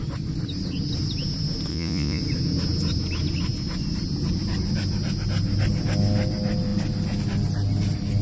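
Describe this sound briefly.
A husky panting, over a steady low rumble.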